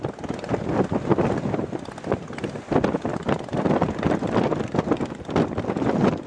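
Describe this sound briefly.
Motorcycle engine running as the bike fords a shallow stream, with water splashing and rushing, under heavy wind buffeting on the microphone.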